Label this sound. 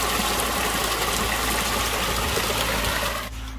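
stream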